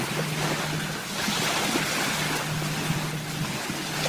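Outdoor seaside ambience: light wind and small waves lapping at a sandy shore make a steady hiss, with a faint low hum that comes and goes underneath.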